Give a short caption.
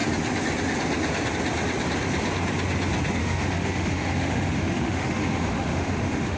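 Gurdial 651 self-propelled combine harvester running while harvesting soybean.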